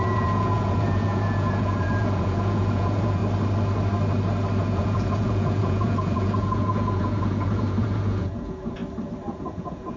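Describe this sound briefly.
Zanussi integrated washing machine in its 800 rpm interim spin, winding down: the motor's whine falls slowly in pitch as the drum slows, over a steady low hum.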